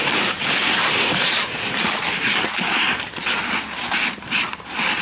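Hands stirring and turning damp grass and legume seed in a flexible plastic tub, making a rapid, irregular run of rustling swishes as the seed is worked to coat it evenly with a liquid biostimulant inoculant.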